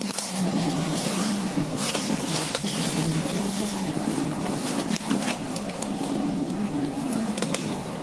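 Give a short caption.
Thick plastic bubble wrap and packing tape crinkling and crackling as a parcel is pulled open by hand, with a steady low hum underneath.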